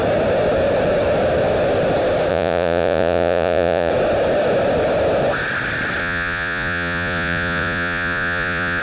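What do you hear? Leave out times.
Loud, harsh static-like noise.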